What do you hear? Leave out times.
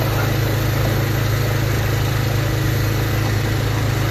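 Duct-cleaning machine running steadily with a constant motor hum while compressed air blows lint out of a dryer vent.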